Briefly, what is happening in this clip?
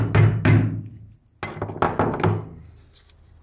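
Small hand tools working an old WW2-era Japanese lighter.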